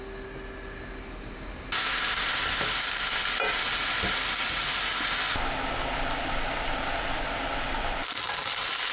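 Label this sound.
frying food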